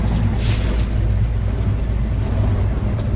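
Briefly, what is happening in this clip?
Steady low engine rumble heard from inside a crane cab.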